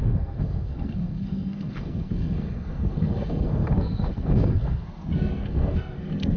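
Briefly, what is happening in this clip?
Wind buffeting the microphone on an open bass boat, with water lapping against the hull.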